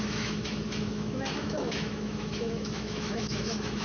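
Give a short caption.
A round cutter pressed through rolled-out dough on a steel worktable: soft rubbing and handling noise.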